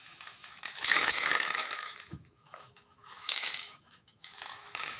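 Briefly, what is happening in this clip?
Aerosol spray-paint can hissing in repeated bursts of varying length, stopping and starting with short pauses.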